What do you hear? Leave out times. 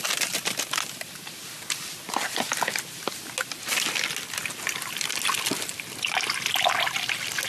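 Thin plastic MRE drink-mix pouch crinkling and rustling as it is torn open and handled, a stream of small irregular crackles.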